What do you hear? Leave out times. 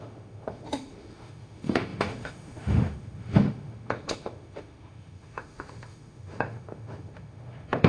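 Hard plastic and metal parts of a Stihl backpack blower's engine housing clicking, tapping and knocking irregularly as they are handled and fitted by hand.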